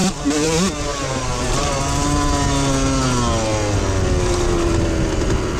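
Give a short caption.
2003 Yamaha YZ125's single-cylinder two-stroke engine being ridden hard, revving up and down again and again through the throttle and gears.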